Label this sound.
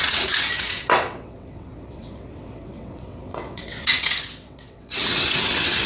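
spray paint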